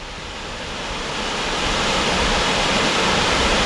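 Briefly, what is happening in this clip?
Ramona Falls, a tall waterfall cascading down a mossy rock face, rushing steadily.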